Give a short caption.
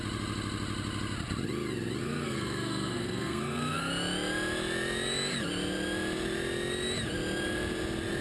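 Honda VFR800 sport bike's V4 engine under way.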